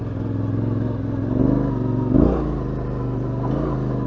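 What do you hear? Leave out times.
Yamaha Ténéré 700 parallel-twin engine running as the motorcycle rides along a loose gravel road, its note rising and falling with the throttle, with a few short knocks.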